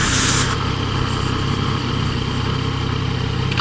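Yamaha FJ-09 motorcycle's 847 cc inline-three engine running steadily at low revs while the bike rolls slowly in traffic, heard through a helmet-mounted camera. A brief hiss of wind noise comes right at the start.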